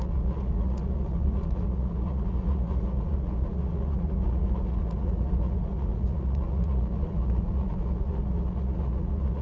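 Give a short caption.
Steady low electrical hum, with a dozen faint clicks of a small plastic action figure being handled as a toy Gatling gun is fitted into its hand.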